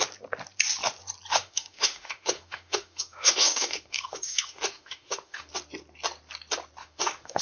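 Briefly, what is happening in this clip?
Close-miked eating of clam sujebi, a Korean hand-torn dough soup with clams: a steady run of wet chewing and mouth clicks, with a few longer, louder slurps.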